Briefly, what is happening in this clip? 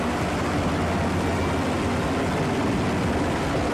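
Loud, steady roar of an H-60 helicopter hovering close overhead: rotor and turbine engine noise.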